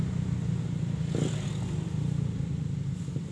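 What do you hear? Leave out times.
Vehicle engine running under load, heard from inside a car's cabin.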